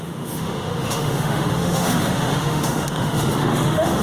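A steady low hum with a rushing noise, building slowly over the first two seconds and then holding.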